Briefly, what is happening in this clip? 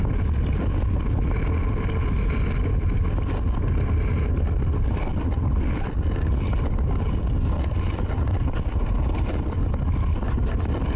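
Strong wind blowing across the microphone: a loud, steady buffeting rumble.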